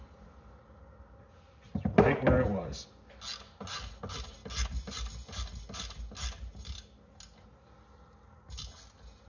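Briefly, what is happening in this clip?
Workbench handling noises: a run of light clicks and rattles.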